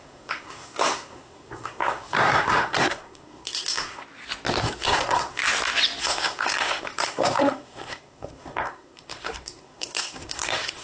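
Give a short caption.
Notebooks, papers and other small items handled on a wooden table: paper rustling and light knocks as things are picked up, stacked and set down, in irregular bursts.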